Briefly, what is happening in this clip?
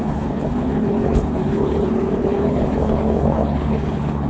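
Single-engine Cessna 172M Skyhawk's four-cylinder Lycoming piston engine and propeller droning steadily as the aircraft flies overhead.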